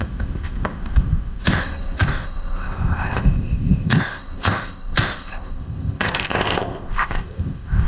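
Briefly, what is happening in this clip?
Hammer striking a steel chisel to chip thin-set pavers off a concrete pad.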